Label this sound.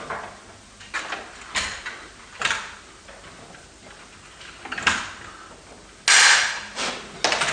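cordless drill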